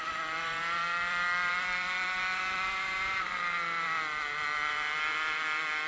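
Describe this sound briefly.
100cc two-stroke racing kart engine heard from on board, running at high revs. Its pitch falls and climbs again several times as the kart slows into corners and accelerates out.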